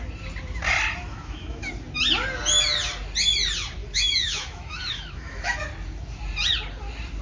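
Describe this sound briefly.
Alexandrine parakeets calling.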